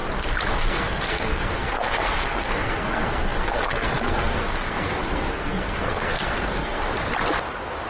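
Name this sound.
stream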